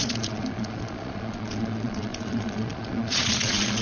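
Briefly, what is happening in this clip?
Small plastic bags of diamond-painting drills crinkling as they are handled, in three bursts.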